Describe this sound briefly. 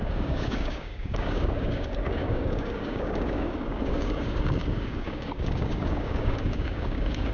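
Wind rushing over the microphone with the noise of a mountain bike riding a wet, puddled trail, loud and steady with a couple of brief lulls.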